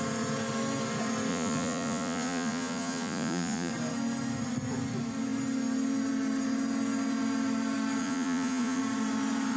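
Small quadcopter drone hovering, its propellers giving a loud, steady buzz that wavers slightly in pitch.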